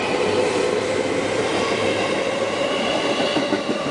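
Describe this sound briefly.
JR East 251 Series electric express train pulling out and accelerating past the platform: its traction motors whine in several tones that slowly rise in pitch over the running noise of the wheels.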